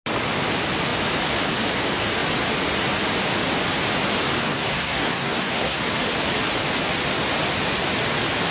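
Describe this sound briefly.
Steady rush of a waterfall pouring over a dam spillway and down rocky rapids, an even hiss-like wash of water with no change in pitch.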